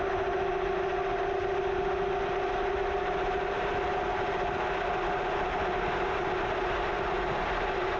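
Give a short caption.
Indesit washing machine spinning at high speed, heard from inside the drum: a loud, steady whirring run with a strong motor whine that holds almost level in pitch.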